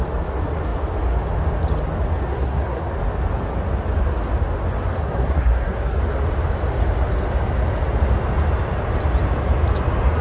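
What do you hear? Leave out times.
Distant low rumble of a Qantas Boeing 747's jet engines on final approach, slowly growing louder, over steady insect chirping.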